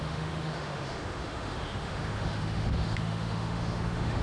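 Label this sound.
wind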